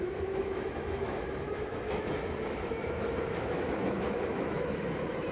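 Ezh-3 metro train running through a tunnel, heard inside the car: a steady rumble and rattle of the running car, with a motor whine that rises slowly in pitch as the train gathers speed.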